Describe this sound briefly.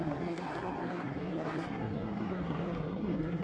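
Chengdu J-10 fighter's single turbofan jet engine in flight: a loud, steady jet noise, rough and crackling, as the aircraft rolls and turns.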